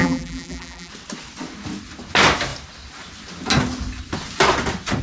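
A few separate knocks and scrapes of handling work, the loudest about two seconds in, with quieter rustling between.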